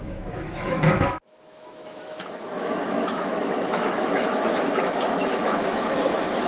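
A brief metallic clatter about half a second in, then food sizzling steadily in a frying pan on a gas burner, with a metal ladle clinking and scraping against the pan as it stirs.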